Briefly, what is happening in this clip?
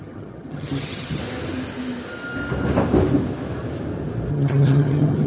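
Metro train pulling away from the station, heard from inside the car.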